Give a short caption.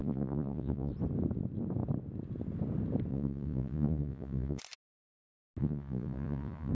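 Wind buffeting the microphone: a loud, irregular low rumble that swells and fades in gusts.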